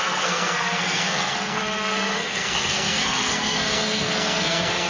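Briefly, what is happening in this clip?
Several racing kart engines buzzing around the track, their pitch rising and falling as the karts accelerate and slow for the corners.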